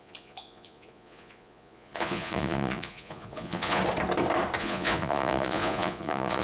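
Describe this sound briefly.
Kitchen prep sounds: a few separate sharp knocks.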